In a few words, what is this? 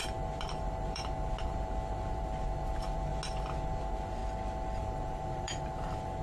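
spoon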